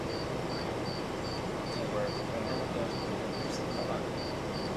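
A cricket chirping steadily, about two and a half high chirps a second, over a faint steady background noise.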